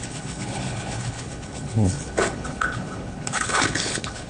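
Spice shaker being shaken over raw chicken legs in a bowl: a faint, soft sprinkling. It is followed by a few light clicks and knocks.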